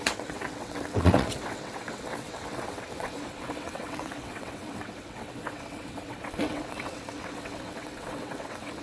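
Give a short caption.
Thai jungle curry bubbling at a rolling boil in a metal pot, stirred with a metal ladle.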